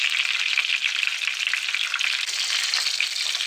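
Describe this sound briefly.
Breadcrumb- and sesame-coated fish pieces shallow-frying in hot oil in a pan: a steady, dense sizzle full of fine crackles.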